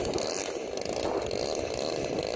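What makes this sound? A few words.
model airplane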